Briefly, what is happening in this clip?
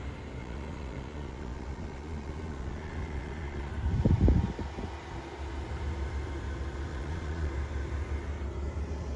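Chevrolet Silverado 1500's 5.3-litre V8 idling as a steady low rumble, heard from inside the cab.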